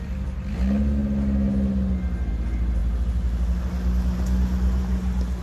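Dune buggy engine running as the buggy drives slowly past. The sound swells sharply about a second in, then settles into a steady, deep, pulsing rumble with a hum over it.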